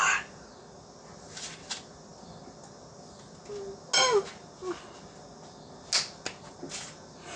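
Mostly quiet, with a few small rustles and taps. About four seconds in comes a brief voice-like sound falling in pitch, and about six seconds in a single sharp tap.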